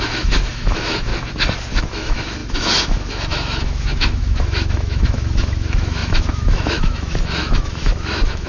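Heavy, rhythmic panting breaths of a runner on a trail run, with a low wind rumble on the microphone that grows stronger partway through.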